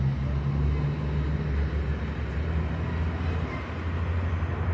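A motor vehicle's engine running steadily: a low, even rumble.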